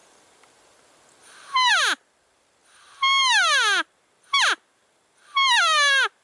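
Primos cow elk call blown close to the microphone in five loud mews, each a falling whine, the third one short, starting about one and a half seconds in. The hunter is calling to draw the spike bull closer.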